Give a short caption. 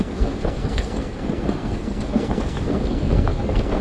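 Wind buffeting the microphone over the rumble of knobby mountain-bike tyres rolling down a dry dirt singletrack, with scattered short knocks and rattles from the bike over roots and stones.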